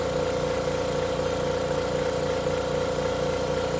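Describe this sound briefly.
2.5 HP portable air compressor running steadily as it pumps up its tank.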